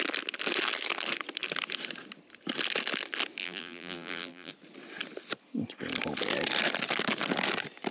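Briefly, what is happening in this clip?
Close, irregular crinkling and rustling with scattered clicks and cracks: fishing hooks and tackle being handled.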